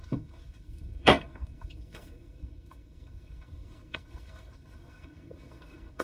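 A cast net thrown from a wooden pier: a sharp slap about a second in, with a smaller knock just before it and a few light knocks and clicks after, over a low wind rumble.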